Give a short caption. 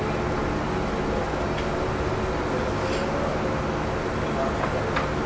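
Steady workshop machinery hum: a constant rumble with several steady tones, with a few faint clicks here and there.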